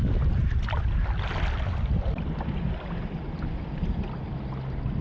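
Kayak paddling on a river, with wind rumbling on the microphone and splashes of paddle strokes about a second in and again shortly after. A low steady hum comes in near the end.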